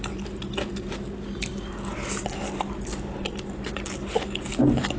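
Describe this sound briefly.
Close-up eating sounds: a person chewing and biting food, with many small mouth clicks and a few louder knocks, over a steady low hum.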